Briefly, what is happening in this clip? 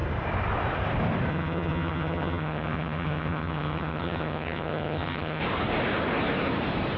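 Boeing 787-9 Dreamliner's Rolls-Royce Trent 1000 jet engines during landing: a steady, loud jet roar.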